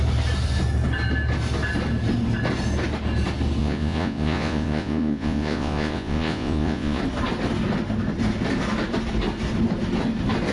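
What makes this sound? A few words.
passing train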